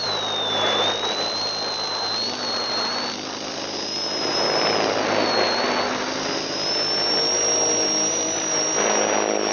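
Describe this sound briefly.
Single-rotor FPV drone's electric motor and propeller whining, the pitch dropping and rising as the throttle changes through a dive, over a steady rush of air on the onboard camera's microphone.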